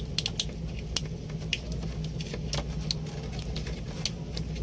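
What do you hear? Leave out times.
Steady low hum, with scattered sharp clicks and light metallic rattles throughout.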